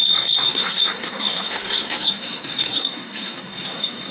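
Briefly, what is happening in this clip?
A hunting dog's beeper collar gives a repeated high-pitched beep, the point-mode signal that the English setter is holding point out of sight.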